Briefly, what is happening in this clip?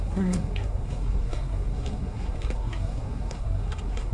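A person biting into a taco and chewing it close to the microphone, with scattered wet mouth clicks over a steady low hum.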